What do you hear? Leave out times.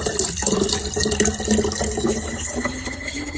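Liquid poured from a pitcher into a narrow-necked glass jug, splashing steadily, with a faint tone that rises slowly as the jug fills.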